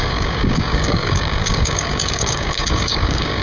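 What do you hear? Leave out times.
Wind buffeting the microphone, with scattered light clicks and rattles from the fishing rod and reel being worked against a hooked fish.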